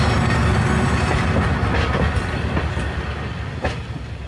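A train rolling along, with a low rumble and the uneven clack of wheels over rail joints, fading steadily away.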